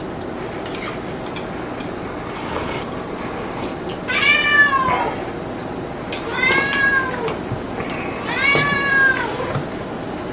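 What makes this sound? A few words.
cat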